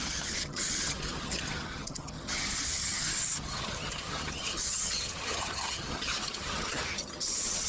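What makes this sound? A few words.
spray can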